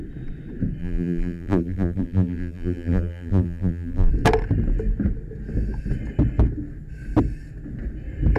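Firefighter turnout gear rubbing and bumping against the camera's microphone: a muffled low rumbling broken by irregular sharp knocks, the loudest knock about four and a half seconds in.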